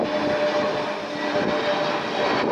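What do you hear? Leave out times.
Airbus A320neo airliner with CFM LEAP-1A turbofans, descending on approach with gear down and passing low overhead: a continuous jet roar carrying steady engine tones that slowly fall in pitch as it goes over.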